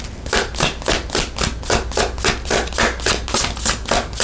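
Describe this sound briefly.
A tarot deck being shuffled by hand.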